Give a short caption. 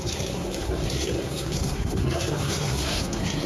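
Water from a garden hose running onto a wet golden retriever's coat and the deck: a steady splashing with dripping and spatter.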